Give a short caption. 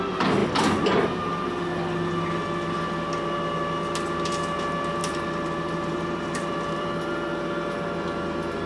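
The Ford C-Series garbage truck's engine runs steadily at raised revs, driving the Leach Sanicruiser rear-loader's hydraulics, while a steel dumpster is held tipped over the hopper.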